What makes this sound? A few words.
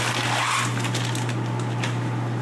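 plastic bag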